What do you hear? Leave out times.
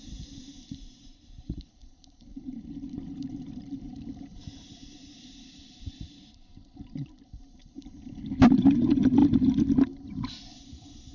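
Scuba diver breathing underwater through a regulator: a hiss from the demand valve on each inhalation alternates with a rumble of exhaust bubbles on each exhalation, about six breaths in a steady cycle.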